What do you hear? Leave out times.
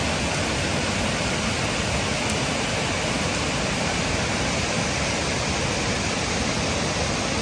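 Mountain stream rushing over granite slabs and cascading into a pool.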